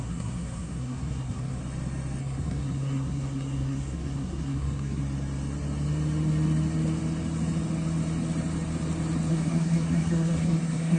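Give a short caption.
Crawler bulldozer's diesel engine running steadily while it pulls two pickup trucks through deep mud.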